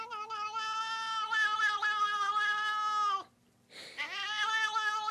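A cat giving a long, weird meow held on one nearly steady pitch. It breaks off a little past the middle, and a second drawn-out meow starts about half a second later.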